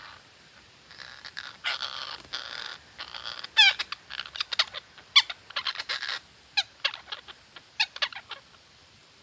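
Red-breasted parakeets calling: a run of harsh screeching squawks and sharp chattering notes, loudest about three and a half and five seconds in, dying away near the end.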